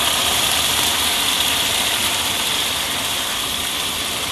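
Hot water poured from a saucepan into a hot frying pan of sautéed rice, sizzling with a steady hiss that fades gradually: the liquid being added to the rice for Mexican red rice.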